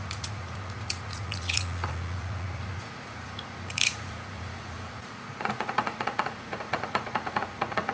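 Eggs being cracked against the rim of a ceramic bowl, with a sharp crack about three and a half seconds in, then the eggs beaten with chopsticks from about five and a half seconds in, the sticks clicking against the bowl several times a second.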